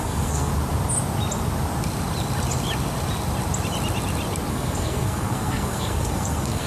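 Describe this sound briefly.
Songbirds chirping.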